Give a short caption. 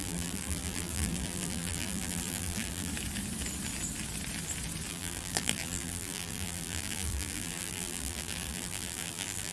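Steady rain.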